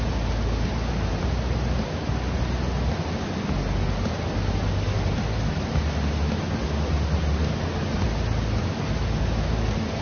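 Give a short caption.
Steady loud rushing noise of river water and wind, with uneven low rumbling throughout.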